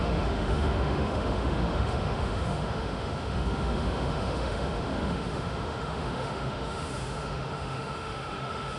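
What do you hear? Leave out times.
WMATA 7000-series Metro trains running through an underground station, a steady rumble of wheels on rail.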